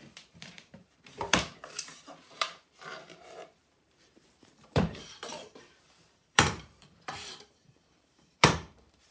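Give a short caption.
Wooden drafting-table parts being handled and set down on the wooden top and floor: irregular sharp knocks of wood on wood, about eight in all, with softer rubbing and sliding between them.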